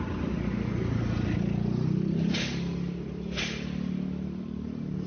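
A motorcycle's engine approaching and passing close by, getting louder to a peak about two seconds in and then fading away. Two short hissing bursts come about a second apart in the middle.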